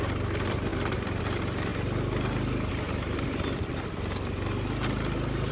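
Motorbike engine running steadily at low revs, with a constant low hum.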